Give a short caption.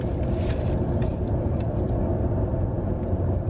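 Steady low rumble of road and engine noise inside a moving car's cabin, with a few faint light clicks over it.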